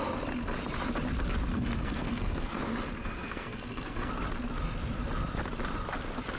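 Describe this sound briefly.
Mountain bike riding down a rough dirt trail: a steady rush of wind and tyre noise.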